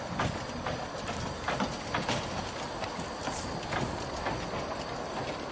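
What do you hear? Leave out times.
Narrow-gauge steam train, the quarry tank locomotive Dolbadarn with its carriages, rolling slowly past: a low rumble with wheels clicking irregularly over the rail joints.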